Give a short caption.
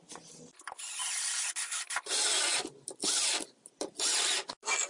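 Cordless drill driving screws into pine wood.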